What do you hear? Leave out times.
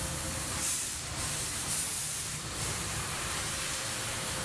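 Bystronic Bystar 3015 4000-watt CNC laser cutter cutting sheet metal: a loud, steady hiss.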